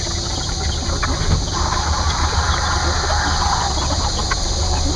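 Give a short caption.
A flock of chickens feeding at a trough, faint clucking and small pecking clicks over a steady high hiss.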